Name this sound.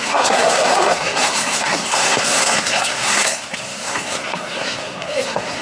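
footsteps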